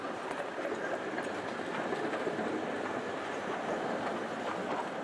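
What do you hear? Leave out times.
Tatra trams running over street track, their steel wheels clattering across rail joints and points.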